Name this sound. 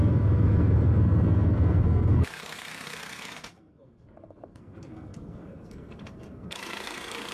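vehicle engine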